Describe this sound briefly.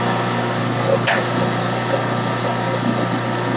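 Electric juicer running with a steady motor hum as pieces of fennel and cucumber are fed through it.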